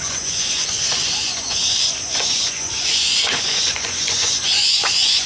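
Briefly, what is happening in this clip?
Insects, crickets by the sound, trilling steadily on a high note.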